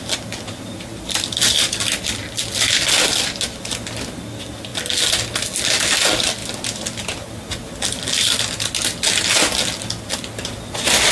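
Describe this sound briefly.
Bowman baseball card pack wrappers being torn open and crinkled by hand, pack after pack.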